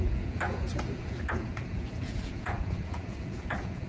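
Table tennis rally: the plastic ball clicks sharply off the paddles and table in an irregular run of single ticks, about one every half second to a second, over a steady low rumble.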